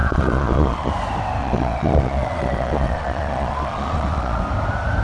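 A siren wailing in one slow cycle: its pitch falls for about three seconds and then rises again near the end. Underneath is a low rumble with irregular thumps.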